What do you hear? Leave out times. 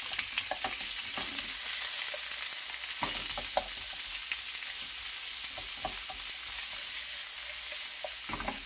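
Strips of bigfin reef squid sizzling in a hot nonstick frying pan.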